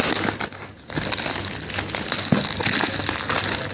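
Clear plastic shrink-wrap being peeled and torn off a smartphone's cardboard box, crinkling and crackling: a short burst of crackles, a brief lull, then steady crinkling from about a second in.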